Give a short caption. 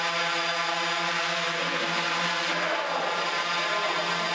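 Quadcopter's propellers buzzing steadily in flight, one held pitch with many overtones.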